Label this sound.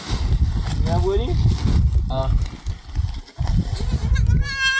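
goat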